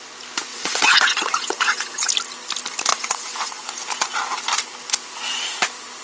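Quick light clicks and taps with short rustles: hands handling ice-fishing tackle and a paper bait packet.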